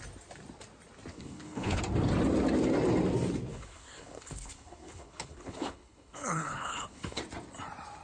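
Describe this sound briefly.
Handling sounds around a van.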